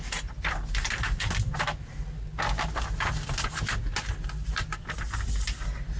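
Plastic window tint film crackling and crinkling as hands press and smooth it onto a soapy-wet window: a run of irregular soft clicks.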